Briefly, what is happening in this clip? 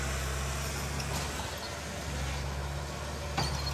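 Diesel engine of heavy earthmoving machinery running steadily under load, its low drone easing and swelling a little at times.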